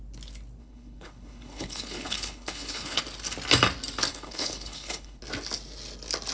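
Hands setting down and spreading out a silver-tone metal chain necklace of star and oval links on a tabletop: a run of small metal clinks, rattles and rustles, loudest about four seconds in.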